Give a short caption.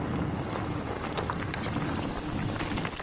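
Spicy red sauce cooking on a cast-iron cauldron-lid pan.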